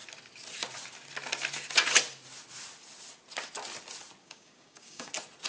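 Paper pages and tucked cards of a handmade journal rustling as they are turned and handled by hand, in several separate rustles, the loudest about one and a half seconds in.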